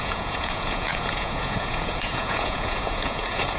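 A brush swept lightly over a stone wall's fresh lime mortar joints, flicking off loose crumbs, against a steady background hiss with a few faint clicks.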